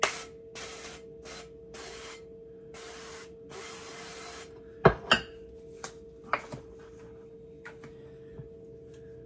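Aerosol cooking spray hissing in about six short bursts as a baking dish is greased. A little past halfway come two sharp clicks, the loudest sounds, then a few lighter taps, over a faint steady hum.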